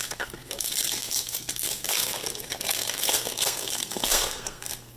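Cellophane wrapper of a football trading-card cello pack crinkling and tearing as it is ripped open by hand: a dense run of crackles, with one louder sharp crackle a little past four seconds in.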